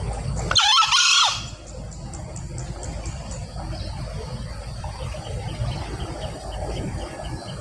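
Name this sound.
junglefowl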